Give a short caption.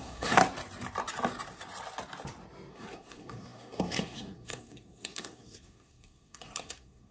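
Cardboard box of alcohol swabs being opened and handled.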